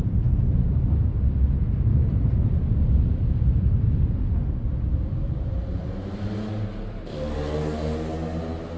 stereofeldaufnahmen im mai 08 - mittags
project: klang raum garten/ sound in public spaces - in & outdoor nearfield recordings
venloerstrasse, bahnunterführung, 8 May, 20:52